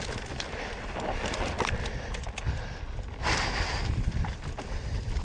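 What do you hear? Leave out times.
Mountain bike riding fast down dry dirt singletrack: a steady rumble of wind on the microphone and tyres on dirt, with frequent sharp knocks and rattles from the bike as it hits bumps, roots and rocks.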